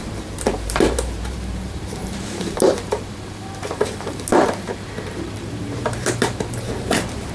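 Clear plastic blister packaging being handled and pried open by hand: scattered crackles and clicks of the stiff plastic, the sharpest about 3 and 4.3 seconds in and again near the end, with a run of smaller ones in between.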